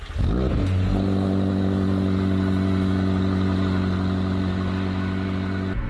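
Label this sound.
car engine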